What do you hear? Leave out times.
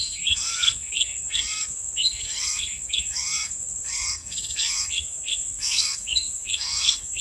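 Common iora (sirtu/cipoh) calls played from an MP3 lure to draw in wild ioras: a fast, unbroken run of short repeated chirping notes. A steady high-pitched whine runs behind them.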